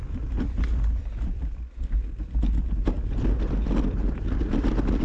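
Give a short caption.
Wind rushing over the microphone of a mountain bike's on-board camera, with the bike rattling and knocking continually as it rides over rough trail.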